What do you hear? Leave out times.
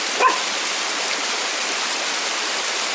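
A dog giving short, high yips, one at a time and irregularly spaced, about twenty in all, over a steady low hiss.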